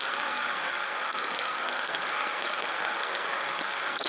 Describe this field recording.
Evening natural atmospheric radio (VLF) lstening.